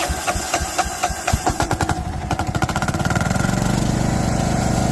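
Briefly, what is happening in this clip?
Lombardini 15LD400 single-cylinder air-cooled diesel engine on a generator set being started for the first time after its fuel lines were re-plumbed.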